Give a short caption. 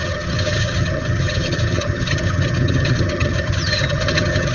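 Steady wind noise on a tornado probe's microphone under a storm, with a running crackle of raindrops striking the probe.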